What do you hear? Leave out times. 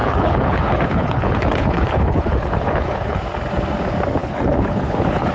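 Jet aircraft engine noise mixed with wind buffeting the microphone.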